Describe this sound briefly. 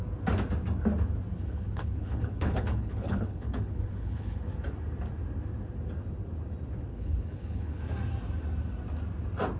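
Sheet-metal knocks and clanks from a commercial clothes dryer's drum and housing being handled during repair.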